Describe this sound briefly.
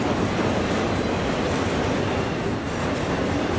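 Union Pacific autorack freight cars rolling past at close range: a steady rumble and rattle of steel wheels on the rails.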